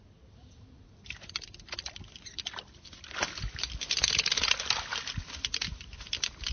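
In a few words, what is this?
fish splashing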